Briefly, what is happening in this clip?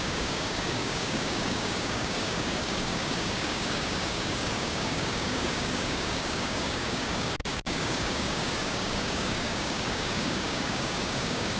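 Steady, even rush of fast-flowing floodwater, a continuous roar with no break in its texture.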